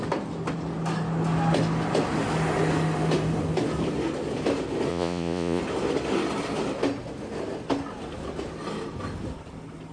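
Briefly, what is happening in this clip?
A diesel multiple-unit train comes in on the adjacent track and passes close by, its engine running and its wheels clacking over the rail joints.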